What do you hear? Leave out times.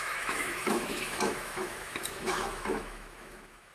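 A perforated metal spoon stirs and scrapes chicken feet in a thick, wet masala in a metal kadhai.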